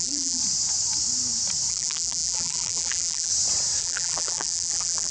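Steady high-pitched insect chorus droning throughout, with scattered light clicks and taps over it.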